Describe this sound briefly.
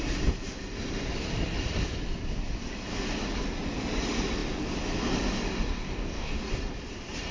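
Loaded container wagons of a freight train rolling past, wheels clattering on the rails with scattered knocks.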